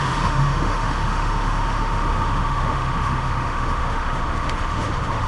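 Yamaha 150 outboard motor just caught on its first start and running at a steady idle.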